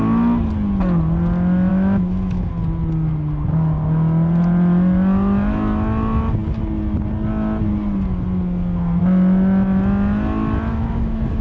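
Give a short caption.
Honda S2000's four-cylinder engine heard from the open cockpit, its revs rising and falling over and over as the car accelerates and lifts on and off the throttle through an autocross course.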